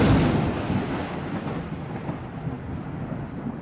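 A thunderclap breaks suddenly just after the start and rumbles away slowly, over steady rain.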